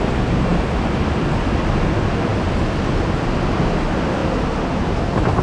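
Steady ambient din of a busy railway station walkway and concourse, a low rumble and hiss with no single distinct sound standing out.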